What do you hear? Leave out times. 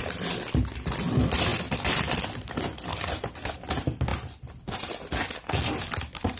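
Cardboard Lego box being opened and handled, with irregular rustling, crinkling and scraping as the instruction booklet and plastic bags of pieces are pulled out.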